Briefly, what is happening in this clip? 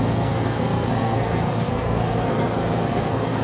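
An engine idling steadily.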